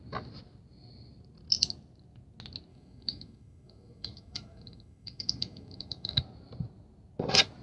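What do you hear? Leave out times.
Hands handling small plastic model parts: irregular light clicks and scratchy rustles.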